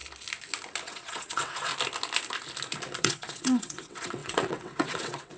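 The plastic wrapper of a small cookie pack being torn open and crinkled by hand: a dense, irregular run of small crackles.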